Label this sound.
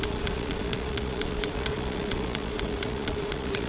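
watch button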